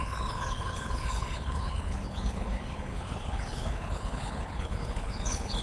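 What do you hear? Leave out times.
Small birds chirping and whistling in short calls throughout, over a steady low rumble of distant traffic.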